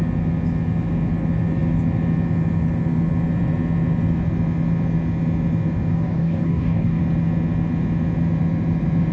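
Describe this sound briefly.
Airbus A321 jet engines.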